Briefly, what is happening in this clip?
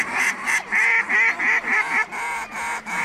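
Hand-blown duck call worked at circling ducks: long strings of rapid quacks and chatter.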